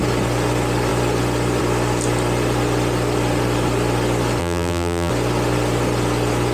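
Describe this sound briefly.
Steady electric hum of a running fan motor, with a few light knocks and one sharp click from metal carburettor parts and tools handled on the bench.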